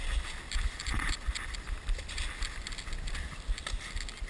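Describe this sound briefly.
Sled sliding over packed snow: a low wind rumble on the microphone under scattered crunches and scrapes.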